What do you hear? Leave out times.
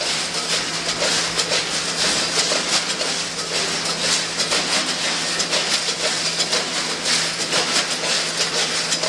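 Multihead weigher and vertical bagging machine running at speed for snack chips: a dense, continuous mechanical clatter of hopper gates and falling product over a steady low hum.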